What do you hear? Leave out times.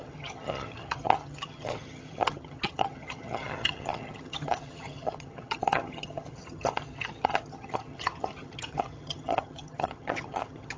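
A person chewing close to the microphone.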